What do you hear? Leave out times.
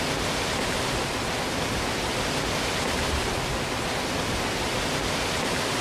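Steady, even outdoor hiss.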